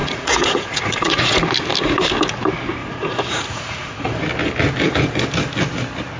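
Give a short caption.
Kitchen knife cutting peeled raw potatoes on a cutting board: a run of sharp knocks and scrapes as the blade goes through and strikes the board, in two spells with a short pause between.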